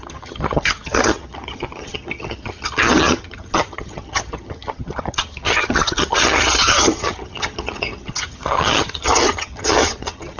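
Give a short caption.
A person biting and chewing chicken, with many short, irregular smacks and crunches.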